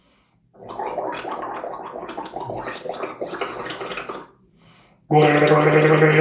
Sound effects > Objects / House appliances
HMNMisc-Samsung Galaxy Smartphone Gargles, Various, Spit into Sink, After Brushing Teeth Nicholas Judy TDC
Gargling and spitting in the sink at the end.
gargle, human, Phone-recording, sink, spit, voice